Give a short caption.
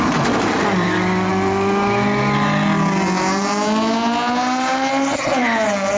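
Car engine accelerating hard on a drag-race run.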